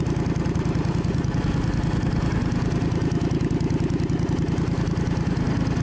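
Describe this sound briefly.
Small V-twin engine running steadily at an even idle, with a fast regular firing pulse.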